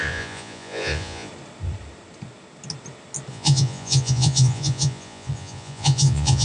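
Typing on a computer keyboard: two quick runs of keystrokes, one about three and a half seconds in and a shorter one near the end.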